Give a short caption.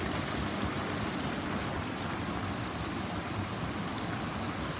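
Small mountain creek running and splashing down a rocky channel over granite boulders: a steady rushing of water.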